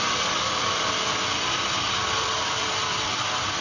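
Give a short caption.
Log band saw cutting pine logs: a steady hiss of the blade through the wood with the clatter of the log carriage mechanism. The sound changes abruptly in level and tone a few times.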